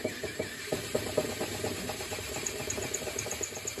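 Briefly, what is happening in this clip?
Electric drill boring through a brake rotor. The bit chatters and grabs in rapid knocks as it cuts down through the last thin wall of metal.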